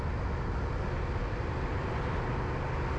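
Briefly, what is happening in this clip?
Steady rush of wind on the microphone and road noise while riding a bike, with a faint, even whine above it.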